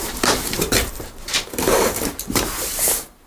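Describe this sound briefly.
A cardboard shipping case being opened and handled, with irregular rustling, scraping and knocks of cardboard as sealed trading-card boxes are lifted out of it.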